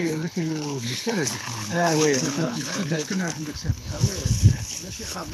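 A man speaking for about four seconds, then a low rumble on the microphone, like wind, with no voice.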